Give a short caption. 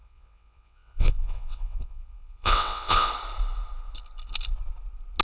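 A shot timer's start beep.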